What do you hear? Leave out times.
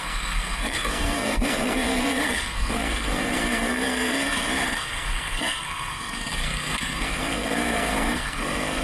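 KTM 300 two-stroke enduro motorcycle engine running on a steep dirt climb, its pitch rising and falling as the throttle is worked.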